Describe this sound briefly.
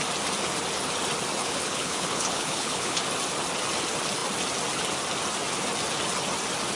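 Steady rain falling into a puddle: an even hiss of many drops on water, with an occasional single drop standing out.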